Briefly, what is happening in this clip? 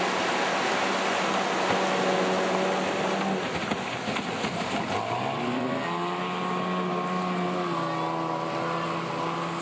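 Outboard motor of a racing power dinghy running hard over the steady rush of rapids.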